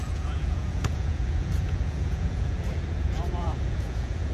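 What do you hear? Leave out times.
A basketball in play on an outdoor court: a few sharp knocks.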